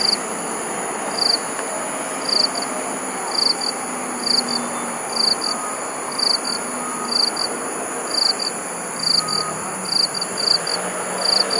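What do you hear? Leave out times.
Crickets chirping at night.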